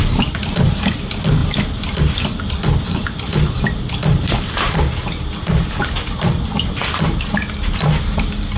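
Quarter-scale Rider-Ericsson hot air pumping engine running slowly, one soft knock about every three quarters of a second with each turn of the flywheel, over the faint trickle of pumped water falling from the spout into the barrel. It is turning slowly because the propane burner flame is turned low.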